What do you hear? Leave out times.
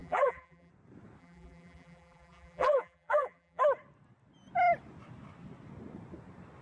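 Play barking from a pair of dogs, a beagle-shepherd mix and a bluetick coonhound: short sharp barks come singly or in quick runs of three or four.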